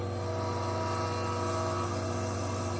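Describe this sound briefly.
TRAK QuikCell QCM-1 CNC milling machine cutting flat bar stock under flood coolant: the spindle and cutter run with a steady low hum and several steady whining tones, unchanging throughout.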